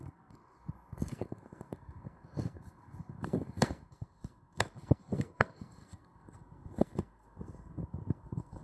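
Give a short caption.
Irregular taps and knocks of fingers on a smartphone's touchscreen and body, picked up by the phone's own microphone over a steady low hiss.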